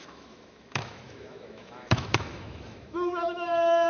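Three sharp stepping hits from a probate line, about a second apart and then a quick pair, followed about three seconds in by the neophytes starting their chant of the fraternity creed on one long held note.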